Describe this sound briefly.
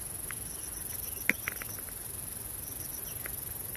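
Insects calling.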